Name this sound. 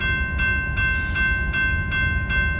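train horn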